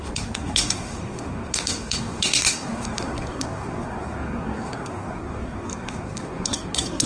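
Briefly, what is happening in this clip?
Plastic Beyblade parts clicking and knocking as they are handled and fitted together.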